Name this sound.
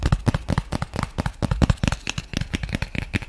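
hands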